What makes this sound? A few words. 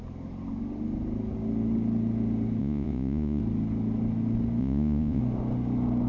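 outboard motor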